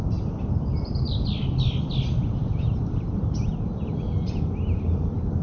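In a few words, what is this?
bird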